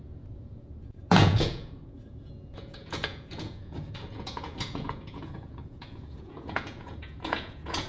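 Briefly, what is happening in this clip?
Steel pressure pot being closed.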